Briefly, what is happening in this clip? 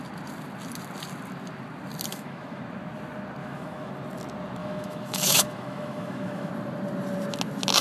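Fabric sun-visor holster being handled and fitted on a car visor.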